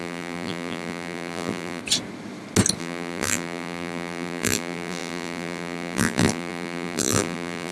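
Computer keyboard keys and mouse buttons clicking: a scattering of sharp single taps and close pairs about a second apart as a short word is typed.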